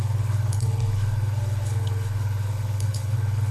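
About four faint computer mouse clicks over a steady low electrical hum.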